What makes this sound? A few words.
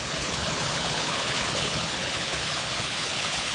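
waterfall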